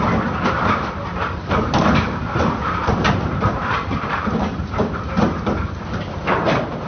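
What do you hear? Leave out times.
Lumber boards clattering and knocking as they slide out of a tipped wire-mesh basket onto a steel incline conveyor, irregular wooden knocks over steady machinery noise.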